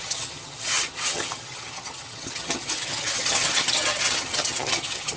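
A crowd of raccoons eating on a wooden deck: a steady stream of small chewing, smacking and scrabbling clicks, with soft calls among them.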